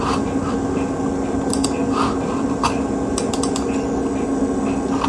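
Computer mouse button clicks, a few scattered single clicks and a quick cluster midway, over a steady low hum.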